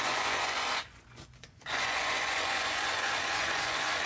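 Cordless reciprocating saw running as it cuts through a bluefin tuna carcass. It stops for about a second, then starts again.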